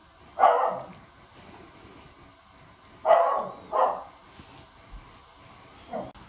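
A dog barking four times: single short barks about half a second in and again near the middle, a quick second bark right after that, and a fainter one near the end.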